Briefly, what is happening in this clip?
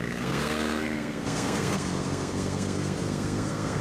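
Motorcycle engines and exhausts.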